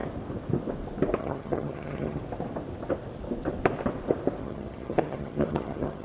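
Firecrackers going off in the distance: irregular short, sharp pops, several a second.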